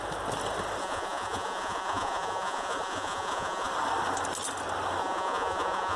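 Mountain bikes rolling down a steep dirt forest trail past the microphone over a steady hiss, with a brief metallic rattle from a bike about four and a half seconds in.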